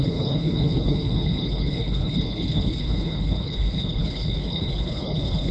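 Low steady rumble of a distant Boeing 777-300ER jet airliner on final approach, under a steady high-pitched chirring of night insects.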